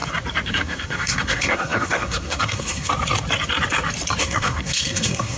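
Dog panting hard and fast in quick, irregular huffs while tugging on a braided fleece rope toy.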